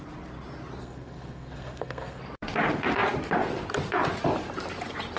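Goat biting into and chewing a tomato: a run of sharp, wet crunches at an uneven pace, starting about halfway through after a quiet stretch.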